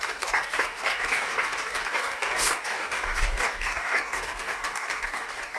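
Audience applauding: many hands clapping that begins at once and dies away near the end. A low thump is heard about three seconds in.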